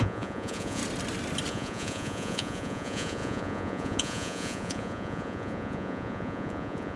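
Steady hum of a car cabin with the engine running. A few light clicks and knocks come from the drink can, glass cup and foam takeout box being handled, the sharpest about four seconds in.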